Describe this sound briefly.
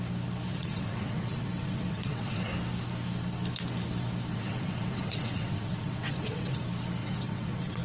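Plastic chenille rustling and crinkling faintly as it is wrapped around a fly hook's shank, with a few small clicks.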